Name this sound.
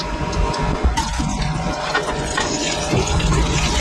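frying oil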